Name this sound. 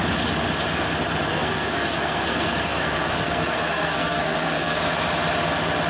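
freight train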